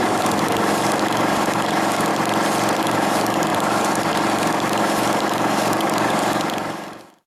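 A steady rattling whir with a low hum under it and a soft pulse about four times a second, fading out about six and a half seconds in.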